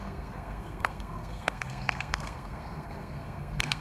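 Baseballs smacking into leather gloves during a game of catch: a series of sharp, irregular pops, one about a second in, several close together around two seconds in, and another pair near the end.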